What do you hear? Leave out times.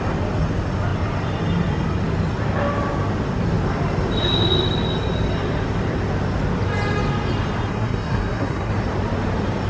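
Steady outdoor background noise like distant traffic, with a constant low hum. A few short, thin high chirps, typical of small birds, sound at intervals throughout.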